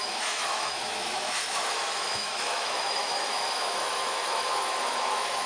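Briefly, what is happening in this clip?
Numatic Charles CVC370-2 cylinder vacuum cleaner's 1000-watt motor running steadily with a whining hiss as its bare hose sucks along the carpet.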